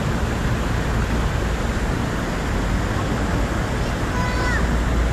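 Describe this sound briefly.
Steady rushing background noise of the open-air surroundings.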